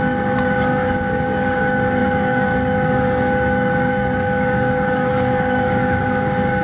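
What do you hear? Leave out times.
Steady aircraft cabin noise inside a Ryanair Boeing 737 on the ground: a constant multi-tone whine over a low rumble, holding level without spooling up or down.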